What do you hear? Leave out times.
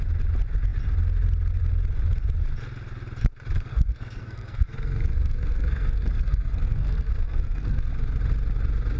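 ATV engine running steadily as the quad drives along a dirt trail, heard from a camera mounted on it, with heavy low rumble.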